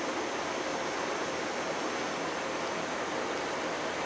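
A steady, even hiss of room background noise, unchanged throughout, with no distinct events.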